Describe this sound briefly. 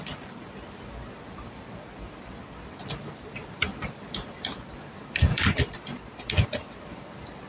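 Computer mouse clicks and keyboard keystrokes while drafting in CAD software: single clicks scattered through the clip.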